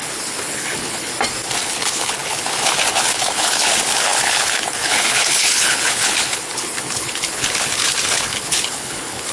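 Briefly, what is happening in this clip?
Kitchen knife chopping green onions on a round chopping board: scattered knocks.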